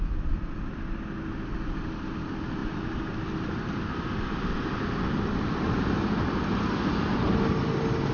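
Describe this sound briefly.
Fendt tractor pulling a Claas Cargos forage wagon, its engine and drivetrain running under load as it drives past, with a low rumble and a tone that rises and falls in pitch.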